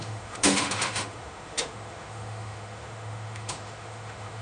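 Tape measure being pulled out and handled: a quick run of sharp clicks about a second in, then a few single clicks.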